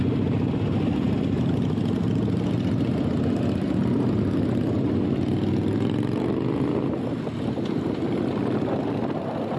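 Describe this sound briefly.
A column of cruiser motorcycles riding in procession, their engines running loud and steady.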